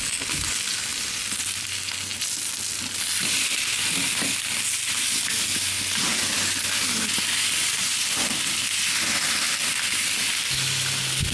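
Ribeye steaks sizzling hard on hot hard-anodized aluminum grill grates over charcoal as they are turned over with a metal spatula. The sizzle swells a few times, with scattered clicks and scrapes of the spatula on the grates.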